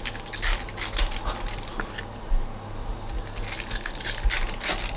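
Trading cards being handled and stacked by hand, with faint crinkling of a foil pack wrapper and a handful of light taps and clicks of card stock.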